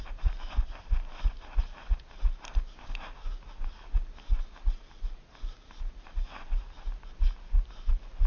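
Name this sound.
footsteps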